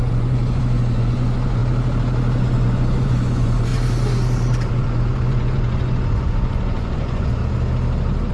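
Diesel engine of an International box truck idling steadily, with a short hiss about three and a half seconds in.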